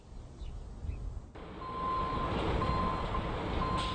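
Diesel engine of a loader running at a demolition site: a low rumble, then, after an abrupt cut about one and a half seconds in, louder machine noise with a steady high tone that breaks off briefly a few times.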